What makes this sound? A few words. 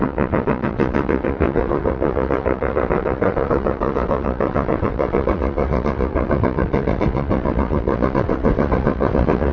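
train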